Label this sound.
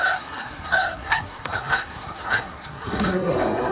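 goose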